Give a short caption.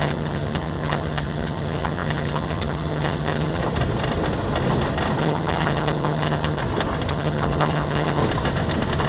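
Car driving over a rough unpaved cinder track, heard from inside the cabin: steady tyre and road noise with a constant run of small knocks and rattles from the bumpy surface.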